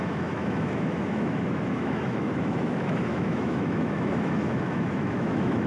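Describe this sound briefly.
Steady rush of a motorbike being ridden at speed, its engine and road noise mixed with wind on the microphone.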